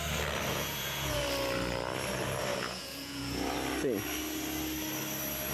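Align T-Rex 550 RC helicopter flying: a steady high-pitched electric motor and rotor whine whose pitch bends up and down during the first half.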